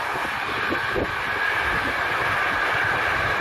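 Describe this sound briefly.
An electric-hauled freight train of empty flat wagons passing at speed: a steady rolling rumble with the wheels clattering rhythmically over the rail joints.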